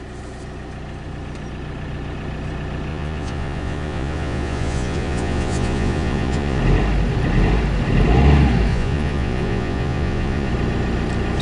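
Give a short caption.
Opel Zafira's 1.9 CDTI 8-valve four-cylinder diesel (Z19DT) idling cold at about −5 °C, heard from inside the cabin, with the coolant still near freezing.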